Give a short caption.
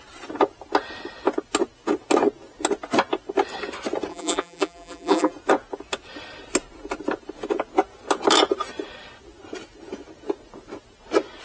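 Hands working at a car battery as it is fitted: irregular clicks, taps and scraping of tools and parts.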